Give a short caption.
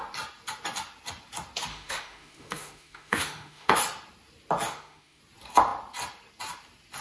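Kitchen knife chopping diced carrots on a plastic cutting board.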